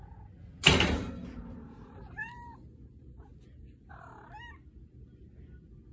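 A single loud thump about half a second in, then a calico cat trilling twice with her mouth closed: short chirps that rise and fall in pitch.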